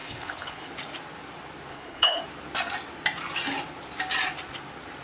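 Water poured into a metal pot of sautéed field beans and masala, faint and steady, then a steel ladle strikes the pot with a short ring about two seconds in and scrapes and clinks against it while stirring.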